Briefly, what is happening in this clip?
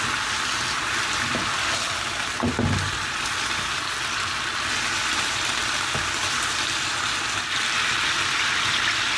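Konnyaku strips sizzling steadily in sesame oil in a nonstick frying pan, stirred with wooden chopsticks.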